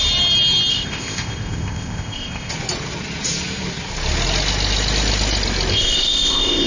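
Road traffic crossing a level crossing: a truck's engine rumbles steadily past through the second half. A high-pitched ringing signal sounds at the start and again about five and a half seconds in, with a few sharp clicks in between.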